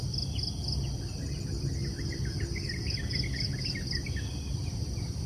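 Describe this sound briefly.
Insects chirping in quick pulsed trains that come and go.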